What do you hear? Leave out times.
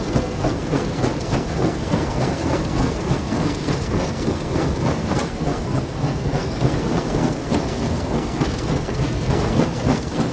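Ferronor DT12002 diesel locomotive running along the line, heard from on board: a steady low engine drone under the continuous clatter of the wheels over the rails.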